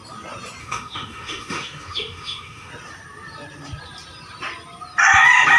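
Rooster crowing: one loud crow starting about five seconds in.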